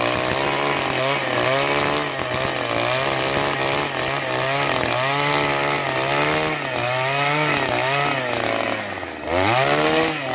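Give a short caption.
Two-stroke petrol earth auger running at high revs while boring into soil. Its pitch sags and recovers under load.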